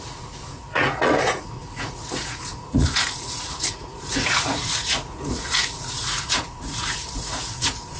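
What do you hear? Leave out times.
Bare hands kneading and squeezing raw ground meat mixed with chopped onion, a run of soft, uneven squelching and rubbing strokes.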